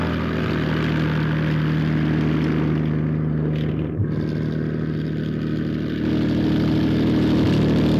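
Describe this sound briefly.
Single-engine light aircraft's piston engine running.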